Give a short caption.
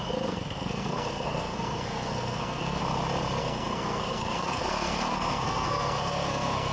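Off-road dirt bike engine running as it is ridden over a rough gravel trail, revs rising and falling with the throttle.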